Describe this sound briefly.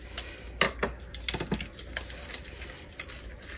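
Thin steel viscous coupler discs clicking lightly against one another as they are worked off the splined shaft and stacked, a scattering of small irregular clicks.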